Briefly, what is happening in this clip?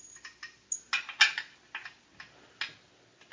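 Scattered light metallic clicks and taps of steel bench-frame parts and bolts knocking together while a bracket is lined up on a tube and the bolts are worked through the holes.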